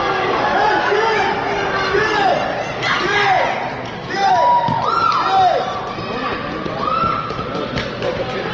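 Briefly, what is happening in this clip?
Crowd voices echoing in a large indoor track arena.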